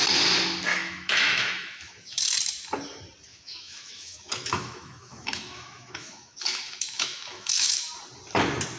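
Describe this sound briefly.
Heavy four-jaw lathe chuck being seated on the spindle nose and tightened down with a key: irregular metal clanks, taps and ratcheting clicks.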